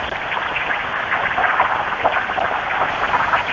Calling the Glacier: Vernagtferner - call by uno to the glacier
calt to the glacier with my laptop. not sure if this is really live?